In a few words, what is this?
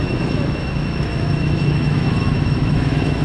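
rumble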